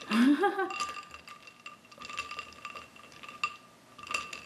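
Ice cubes clinking and knocking against a glass bowl as a small plastic doll is held and moved about in the ice water: scattered light clicks throughout. A brief vocal sound about half a second in.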